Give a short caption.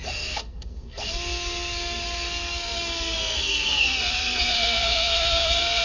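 Milwaukee cordless drill with a spade bit boring a hole through a wooden plank.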